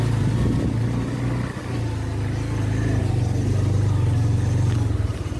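Road vehicle engine running steadily under way, easing off briefly about one and a half seconds in.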